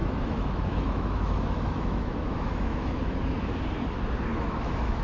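Steady rumble and rush of a moving vehicle, with road and wind noise on the microphone.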